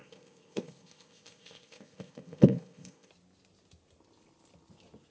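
Small plastic action figure and its proton pack accessory handled in the hands, with scattered light clicks and rattles of plastic parts and one louder knock about two and a half seconds in, as the pack is fitted onto a peg in the figure's back.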